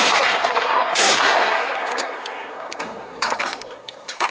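Shotgun firing 24-gram Energy target cartridges: two shots about a second apart, each ringing out and fading slowly. A few light clicks and knocks follow near the end.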